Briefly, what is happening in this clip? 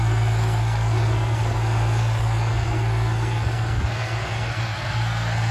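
Fiat tractor's diesel engine running steadily under load while driving a rotary power harrow through the soil.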